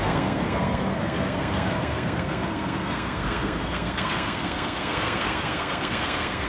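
Steel roller coaster train running on its track: a steady rumble with a continuous clatter.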